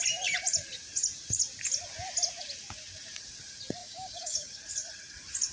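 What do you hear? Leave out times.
Birds chirping in open countryside: short high chirps keep repeating.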